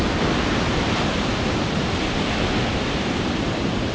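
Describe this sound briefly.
Ocean surf breaking and washing over coastal rocks, a steady rushing roar, with wind buffeting the microphone.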